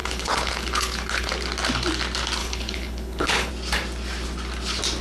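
Hard plastic pencil-shaped blind boxes clicking and knocking against each other as one is picked out of a cardboard display case, with paper rustling. There is a scatter of separate sharp clicks rather than a steady rhythm.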